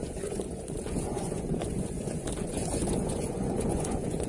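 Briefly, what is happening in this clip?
Wind rushing over the microphone of a mountain biker's camera, with the bike's tyres and frame rattling over a dirt trail on a downhill run.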